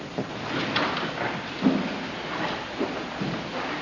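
Handling noise on a handheld microphone: a sharp click just after the start, then rustling and soft bumps as it is held and moved.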